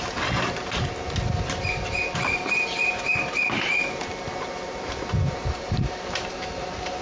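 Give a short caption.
Clicks, knocks and light thuds of hands handling the LED TV's panel and inverter connectors during reassembly.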